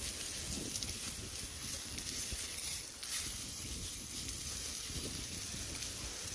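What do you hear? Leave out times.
Steak and onion frying in a pan over a small wood-burning camp stove: a steady sizzle and hiss with fine crackles, over a low uneven rumble.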